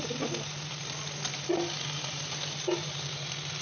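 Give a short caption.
Raw pork pieces sizzling in a dry nonstick karahi with no oil, a steady hiss with scattered pops and crackles.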